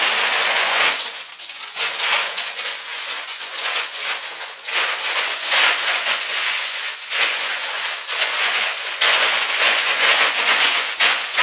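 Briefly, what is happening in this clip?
A large sheet of thin paper crinkling and rustling as it is pressed, rubbed and handled by hand over a painting.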